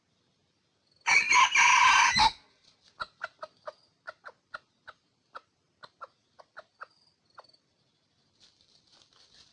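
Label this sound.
rooster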